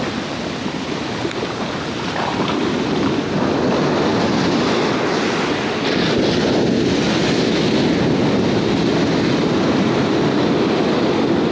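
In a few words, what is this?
ocean surf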